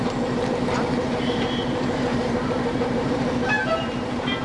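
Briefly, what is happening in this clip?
Steady hum of an idling YDM-4 metre-gauge diesel locomotive, mixed with the running noise of an X-class steam locomotive rolling slowly along the track. A few brief high chirps sound over it.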